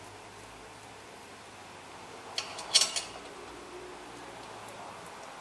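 A short cluster of metallic clinks about two and a half seconds in as the steel caliper bracket and its bolts are handled and started by hand, over a steady low hum from the shop.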